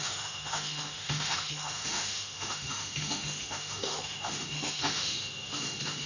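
Pen scratching faintly on a paper notepad in short, irregular strokes as words are written.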